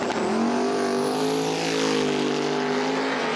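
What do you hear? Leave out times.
Drag-racing cars' engines revving and accelerating hard down the strip, the engine note climbing and dropping again and again through the gears.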